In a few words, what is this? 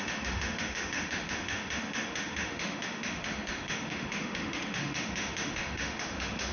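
bicycle wheel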